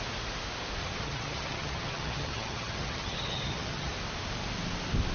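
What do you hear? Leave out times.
Heavy rain pouring down onto a flooded street, a steady hiss.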